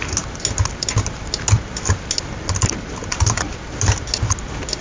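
Computer keyboard typing: quick, irregular keystrokes as track names are typed in.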